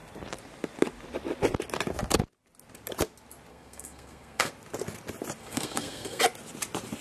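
Cardboard tripod box and its plastic bag being handled and opened: irregular rustling, scraping and crinkling with sharp little clicks, broken by a moment of silence about two and a half seconds in.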